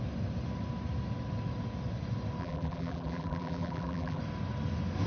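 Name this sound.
car engine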